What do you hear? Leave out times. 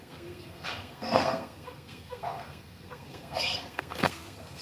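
Birds calling in short, scattered chirps and clucks.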